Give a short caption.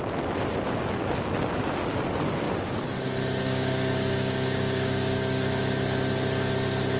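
Motorboats running at speed on open water.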